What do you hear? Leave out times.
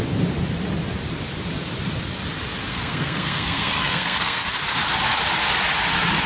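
Thunder rumbles low and long over steady rain.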